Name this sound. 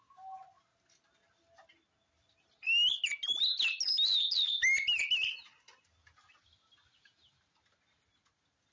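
magpie-robin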